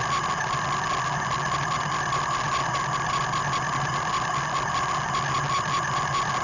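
Motorcycle engine running steadily at a standstill, heard close to the microphone, with an unchanging hum and no revving.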